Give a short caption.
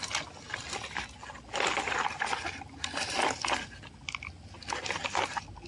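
Plastic toy dump trucks pushed by hand over dry dirt, gravel and dead leaves: irregular crunching and scraping of the wheels and loose debris.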